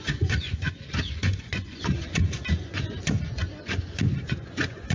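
Wooden pestle pounding in a mortar, a fast, regular run of heavy thuds, about four a second.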